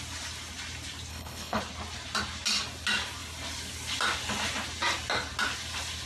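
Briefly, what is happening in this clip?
Pieces of Chinese cured pork (larou) frying in a hot wok.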